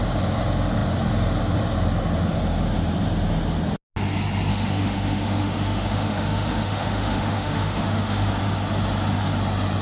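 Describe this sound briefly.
A 55 hp Kubota MU5501 diesel tractor running under load, driving a PUNNI multi-crop thresher through its power take-off, with the engine and the threshing machinery making a steady drone over a low hum.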